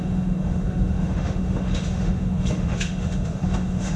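Steady low drone of workshop machinery, with scattered light clicks and knocks of metal parts and tools being handled in the second half.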